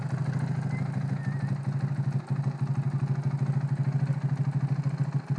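KTM 690 Duke's LC4 single-cylinder engine idling through an Akrapovic exhaust with the dB killer removed. It runs with a steady, even pulse and two brief dips in level.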